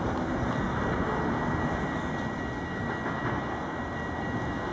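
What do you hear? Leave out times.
Street traffic noise with trams running along the road.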